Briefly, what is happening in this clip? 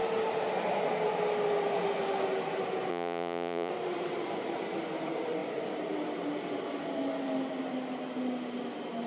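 Seibu 20000 series ten-car electric train pulling in, with wheels rumbling on the rails.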